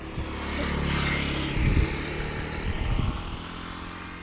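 A motor vehicle's engine running steadily, growing louder about a second in and then fading toward the end.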